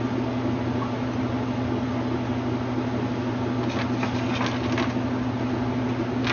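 Steady low machine hum, such as a fan or appliance running in the room, with a short rustling noise near the end.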